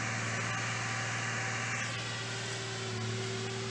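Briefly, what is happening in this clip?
Fabtek FT-133 tracked harvester's diesel engine running steadily under load while the processing head works pine, with a strong low hum and steady higher tones.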